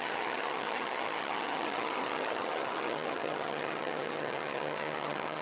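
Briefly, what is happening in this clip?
Loaded Scania heavy truck's diesel engine working hard on a steep climb.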